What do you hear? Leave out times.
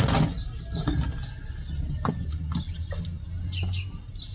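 Small wood fire burning under a flatbread griddle, with scattered light crackles and clicks.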